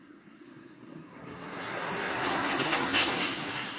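A passenger minibus driving along the road, growing steadily louder as it comes near and loudest about three seconds in.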